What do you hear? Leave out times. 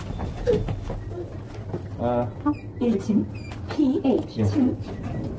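Indistinct voices of people talking nearby, with a few sharp knocks and clicks.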